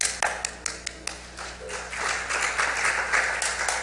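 A handful of sharp, loud claps in the first second or so, then light applause from a seated congregation, starting about two seconds in.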